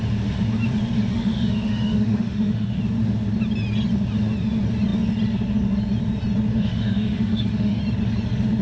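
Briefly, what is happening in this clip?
A steady, unchanging engine drone, with many short seabird calls scattered over it.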